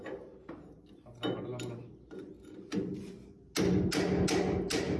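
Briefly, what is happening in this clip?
Steel hammering on the straw reaper's shaft and bearing housing to knock a bearing loose: a few lighter knocks.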